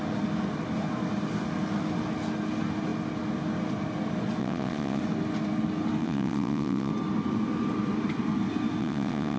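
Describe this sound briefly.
Fire trucks' diesel engines running steadily at the fire, a loud low drone over a constant rushing noise.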